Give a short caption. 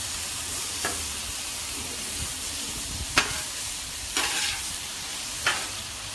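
Bite-size chicken thigh pieces sizzling on a hot Blackstone flat-top griddle, a steady hiss.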